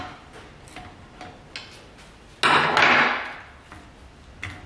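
Metal transmission parts being handled: light clicks and clinks, then a loud metallic clatter about two and a half seconds in that fades over about a second.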